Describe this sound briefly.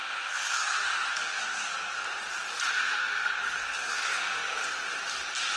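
Ice hockey skate blades scraping and swishing across the ice over a steady hiss.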